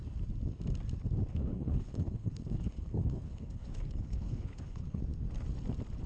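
Mountain bike riding fast down a rough grassy moorland track. Wind buffets the microphone, and the tyres rumble over the ground while the bike rattles in quick irregular clicks.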